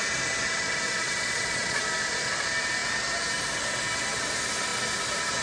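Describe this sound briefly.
Large bandsaw resawing a thick, wide board: a steady whine with a loud hiss from the blade cutting.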